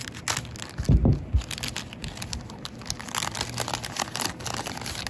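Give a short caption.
Weiss Schwarz foil booster packs being torn open one after another, the wrappers crinkling and crackling in irregular handling noise.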